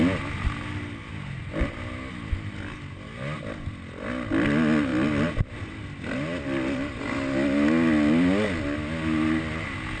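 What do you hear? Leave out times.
Motocross dirt bike engine being ridden hard, its pitch rising and falling over and over as the rider opens and shuts the throttle through corners and straights, recorded from the rider's helmet. Short knocks are scattered through it.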